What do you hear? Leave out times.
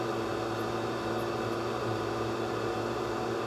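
Steady low electrical hum with several fixed tones under a light hiss, unchanging throughout, with a few faint small clicks.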